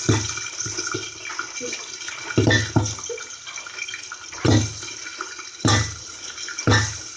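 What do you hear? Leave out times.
Dried green peas deep-frying in hot oil under a steel lid: a steady sizzle with irregular sharp pops as the peas burst, a handful of them loud. The bursting comes from moisture still left inside the peas.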